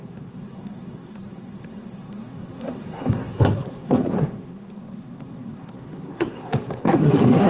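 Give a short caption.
Hands handling flowers and paper wrapping on a wooden table.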